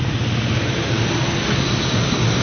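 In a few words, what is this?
engine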